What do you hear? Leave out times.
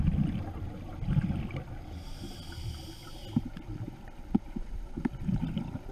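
Scuba diver breathing through a regulator underwater: a short hiss on each inhale.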